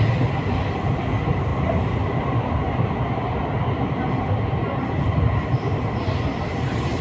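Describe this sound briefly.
MRT Putrajaya Line metro train running, heard from inside the carriage: a steady rumble of wheels on the rails with a thin, steady high whine over it.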